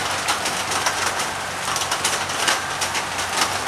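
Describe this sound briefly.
Heavy rain falling onto standing floodwater and wet pavement: a dense, steady hiss of drops splashing, with a low hum underneath for much of it.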